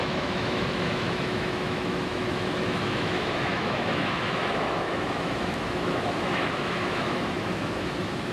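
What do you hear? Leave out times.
Boeing 777-300ER airliner rolling out just after touchdown on a wet runway.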